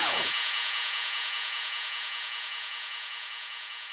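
The end of a DJ mix on CDJ-3000 decks and a DJM-A9 mixer. The last sound drops in pitch over about half a second and leaves a steady hissing noise tail that fades out slowly.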